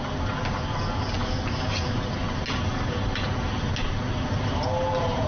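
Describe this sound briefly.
Outdoor ambience.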